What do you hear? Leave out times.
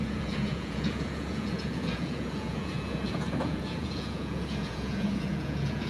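Diesel engine of a JCB tracked excavator running steadily under hydraulic load as the bucket digs into a sand pile and the machine swings with the load, with scattered short knocks throughout.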